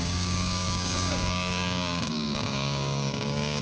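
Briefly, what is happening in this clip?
Several dirt bike engines running and revving at once, their pitch rising and falling repeatedly.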